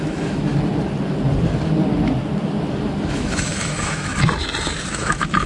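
Steady hum of wild honeybees swarming around a freshly cut comb, mixed with wind rushing on the microphone. A sharp click comes about four seconds in, and a few faint scrapes near the end.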